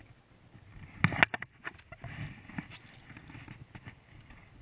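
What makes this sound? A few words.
water splashing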